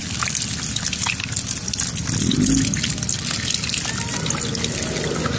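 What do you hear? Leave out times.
A thin stream of water pouring and splashing onto a plastic toy tractor and trailer held in the hand, trickling and dripping off into water below.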